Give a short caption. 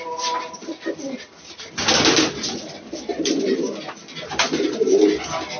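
A flock of domestic pigeons cooing together in a loft, with short clicks and wing flaps as birds move about.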